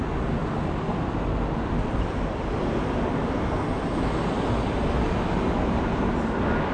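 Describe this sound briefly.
Steady city street ambience, mostly road traffic running along a busy avenue.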